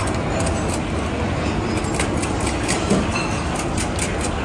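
Steady rumbling noise of a busy kitchen around a steaming noodle cooker, with a few light metal clinks about two and three seconds in and again near the end as wire noodle strainer baskets are handled against the pot.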